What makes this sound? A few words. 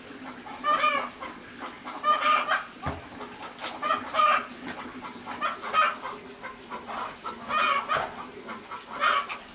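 chicken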